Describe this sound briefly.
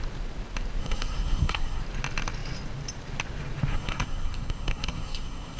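Irregular small clicks, taps and scrapes of a rock climber moving up a slab: hands and rock shoes on the rock and climbing gear clinking on the harness.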